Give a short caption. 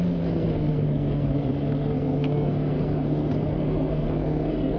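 1990 Mazda MX-5's 1.6-litre four-cylinder engine heard from inside the cabin while lapping a race track.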